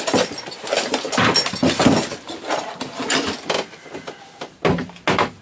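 Clattering and knocking on the wooden slats of a cedar patio table, ending in about five sharp hammer blows close together that knock a board loose from the tabletop.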